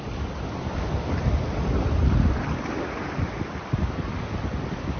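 Sea surf washing against shore rocks, with wind buffeting the microphone in low rumbles that are strongest about two seconds in.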